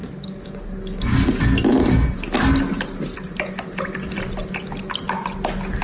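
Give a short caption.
Hydrogen peroxide poured from a plastic bottle into a small stainless steel measuring cup: a faint trickle with small drips and clinks.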